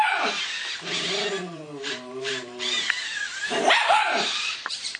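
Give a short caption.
A puppy barking and yipping.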